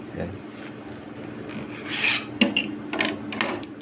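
Coiled steel spring bender and PVC conduit pipes being handled on a wooden tabletop: a rasping scrape and rub of the steel coils against pipe and wood, with a few light knocks.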